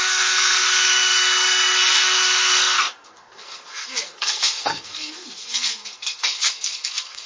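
Power drill running at a steady whine for about three seconds, then cutting off, followed by scattered knocks and clicks of hand work on wood.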